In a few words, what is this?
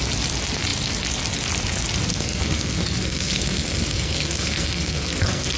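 frying steak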